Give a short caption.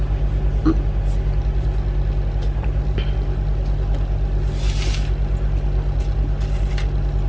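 A steady low hum, with a couple of faint sharp clicks and two brief high hisses.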